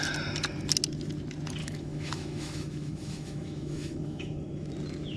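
Light clicks and rattles of a fish lip-grip scale being clipped onto a bass's lip and lifted, most of them in the first second or so, over a steady low hum.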